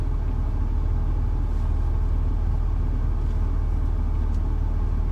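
Steady low hum inside the cabin of a parked 2020 BMW X5, the vehicle's running systems droning evenly with no change.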